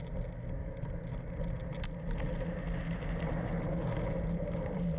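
Skateboard wheels rolling on asphalt, a steady rumble with a constant hum, and one sharp click about two seconds in.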